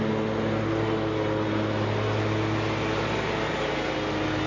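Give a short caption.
Zero-turn mower engine running steadily at mowing speed.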